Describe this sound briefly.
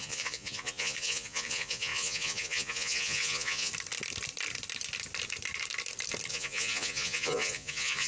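Mustard seeds frying in hot oil in a pan as the tempering for sambar: a crackle of tiny pops over a sizzle.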